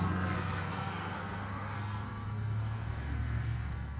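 Motor vehicle engine running close by: a steady low hum with road or tyre noise that slowly eases off.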